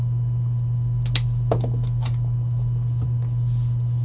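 Several sharp clicks and taps, the loudest about one and a half seconds in, over a steady low hum.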